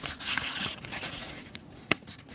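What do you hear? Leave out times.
A sheet of paper rustling and sliding on a table as it is folded and creased by hand.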